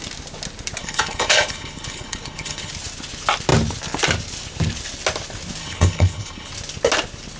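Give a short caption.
Plastic hamster exercise balls rolling about with a hamster running inside each, giving irregular sharp clicks and knocks as the balls bump into things.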